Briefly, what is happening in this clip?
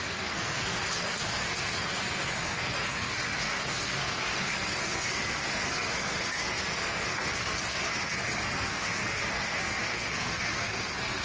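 Steady rain falling onto puddles, flooded grass and wet pavement: a constant even hiss with scattered sharper ticks of single drops.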